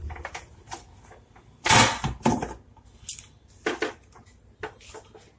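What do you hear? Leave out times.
Pressure cooker lid being opened and handled: scattered metal clanks and knocks of the lid against the pot.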